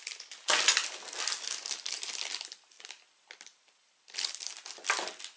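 Clear plastic bags of LEGO parts crinkling as they are handled and held up, in two spells: about three seconds of rustling, a short pause, then more crinkling near the end.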